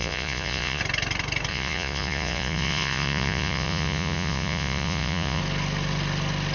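1954 Sunbeam-Talbot 90's four-cylinder engine at the tailpipe, idling, then given a slight rev about two and a half seconds in. It is held at a raised, steady speed for several seconds and drops back to idle near the end.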